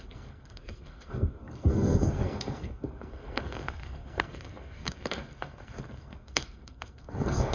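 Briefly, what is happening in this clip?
Hands squeezing and pressing into a bowl of loose cornstarch powder, giving soft crunching and crackling.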